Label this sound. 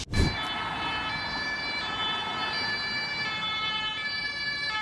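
ambulance siren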